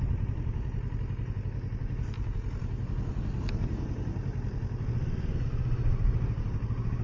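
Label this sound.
motorcycle engine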